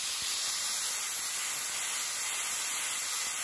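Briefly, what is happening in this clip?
Handheld angle grinder sanding a wooden knife handle.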